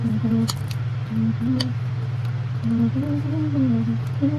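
A low, wordless voice humming softly in short rising and falling phrases over a steady low hum, with two light clicks of a metal spoon against a glass bowl about a second apart early on.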